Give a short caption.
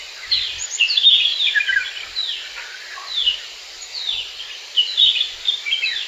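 Several birds chirping and calling, short high notes overlapping throughout.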